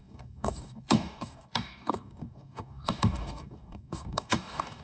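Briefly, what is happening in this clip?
The plastic switch bezel of a 2010 Mazda 6 driver's door being pressed back into the door trim by hand: a series of sharp plastic clicks and knocks as its clips snap into place.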